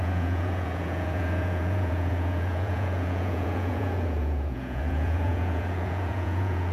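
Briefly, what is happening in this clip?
JLG 600A articulating boom lift's engine running while the machine drives.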